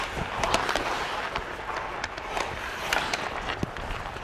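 Ice hockey skate blades scraping and carving on rink ice, with sharp clacks of sticks and pucks several times.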